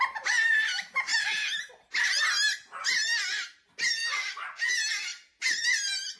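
A small white fluffy puppy yapping over and over, about eleven short high-pitched, wavering barks in a row.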